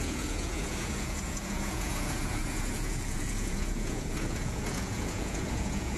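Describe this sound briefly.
Diesel engines of heavy trucks loaded with sugarcane running loud and close as they labour past on a steep climb.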